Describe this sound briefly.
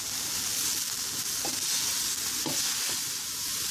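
Chicken and chunks of ash gourd and eggplant sizzling in a hot stainless steel wok while a metal spatula stirs them, scraping and clicking against the pan.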